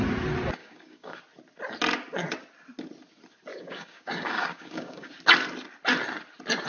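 A bulldog puppy giving a string of short, separate growls and barks, about two a second, as it worries at something under a baseboard.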